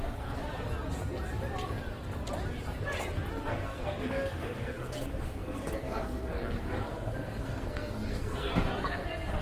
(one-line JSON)
{"title": "amsterdam, leidsekruisstraat, night scene", "date": "2010-07-07 09:52:00", "description": "on a saturday night in the dense crowded bar and restaurant area of the town\ninternational city scapes- social ambiences and topographic field recordings", "latitude": "52.36", "longitude": "4.88", "altitude": "-1", "timezone": "Europe/Amsterdam"}